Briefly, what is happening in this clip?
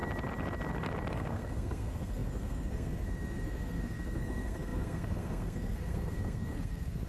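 Helicopter cabin noise in level flight.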